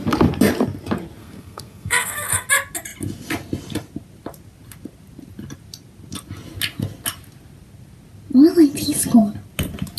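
A young girl's voice making short vocal sounds close to the microphone, one near the start and one near the end, with scattered small clicks and handling noises in between.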